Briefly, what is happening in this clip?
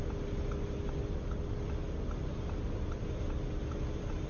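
Lamborghini Urus's twin-turbo 4.0 V8 pulling steadily in sixth gear near 300 km/h, heard from the cabin as a steady drone under wind and road roar.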